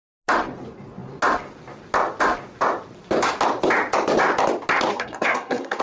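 A small group clapping a slow clap: single claps start about half a second in, come roughly a second apart, then quicken into steady applause of several claps a second that thins out near the end.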